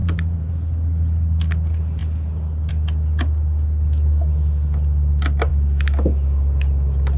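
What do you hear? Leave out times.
Irregular small clicks and taps of a plastic transducer mount and its screws being handled and hand-threaded into a kayak hull.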